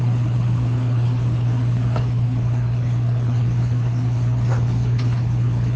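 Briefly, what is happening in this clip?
Steady low drone of running machinery in a ship's engine room, with a few faint clicks of metal injector parts being handled and set down.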